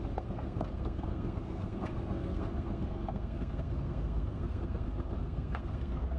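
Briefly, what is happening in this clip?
A fishing boat's engine running steadily at low speed while the net is paid out.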